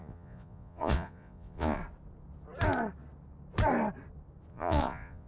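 Five heavy blows landing about a second apart, each met at once by a short pained cry that falls in pitch: someone being beaten.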